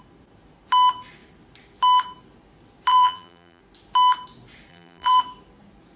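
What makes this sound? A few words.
patient monitor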